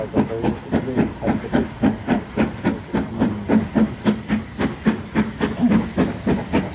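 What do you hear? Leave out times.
Steam locomotive working.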